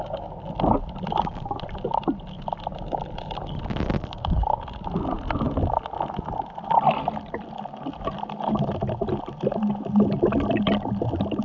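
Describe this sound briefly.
Muffled underwater gurgling and sloshing picked up by a camera held under the water, with many scattered small clicks and knocks.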